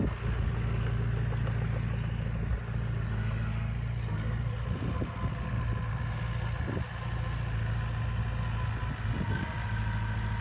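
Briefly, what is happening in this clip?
Diesel engine of a small crawler bulldozer running steadily, with a few brief knocks scattered through.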